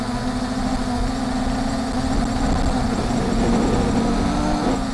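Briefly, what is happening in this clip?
Brushless motors and propellers of a Force 1 F100 Ghost (MJX Bugs 3) quadcopter humming steadily as heard from the drone itself, with low wind rumble on the microphone.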